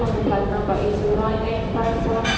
UK - Ambience Gatwick Airport north terminal - 13 13 - 03 11 2010
waiting for my flight. The screaming Italian family; people missing the plane and I am about there...